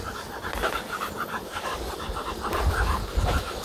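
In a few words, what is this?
dog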